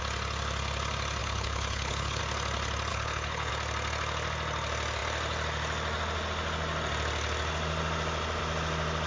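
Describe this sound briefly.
Diesel engines of a Standen Cyclone sugar beet harvester and a Massey Ferguson tractor hauling a trailer beside it, running steadily under work.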